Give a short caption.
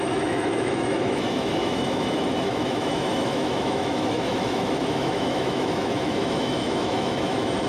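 F-16 jet engine noise: a steady rumbling roar.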